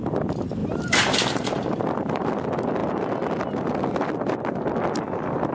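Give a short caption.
Wind buffeting the microphone, a steady rough rumble with crackling through it, as the jumper falls and swings on the rope.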